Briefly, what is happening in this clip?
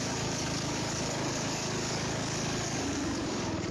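Craftsman riding lawn mower engine running steadily while the mower is driven over rough ground, loud and close.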